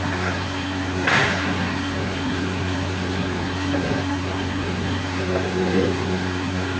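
A steady electrical hum, with one short sharp click about a second in.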